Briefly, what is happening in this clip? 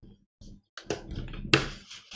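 Cardboard motherboard box being opened: the inner box slid out of its printed cardboard sleeve.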